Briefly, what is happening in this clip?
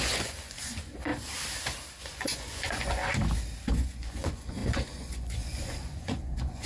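Handling noise: irregular rustling and crackling with many scattered knocks and clicks.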